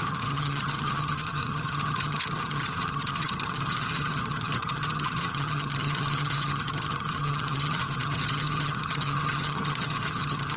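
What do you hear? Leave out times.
Steady rolling noise of a bicycle ridden over packed snow, picked up by a camera mounted on the bike, with a few small knocks from the mount along the way.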